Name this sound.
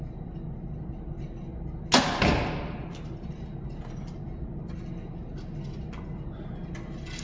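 compound bow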